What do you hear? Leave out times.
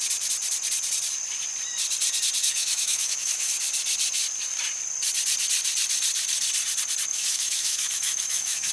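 Scotch-Brite scouring pad scrubbed in quick back-and-forth strokes over a hockey mask.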